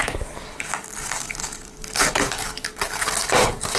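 Paper and adhesive tape wrapped round a wooden template strip being peeled and pulled away from glued ballast by hand, crinkling and crackling in irregular spells, loudest about three and a half seconds in and again at the end.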